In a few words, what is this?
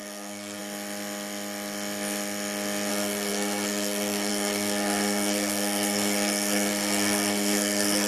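milling cutter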